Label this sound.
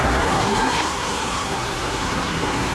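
fire truck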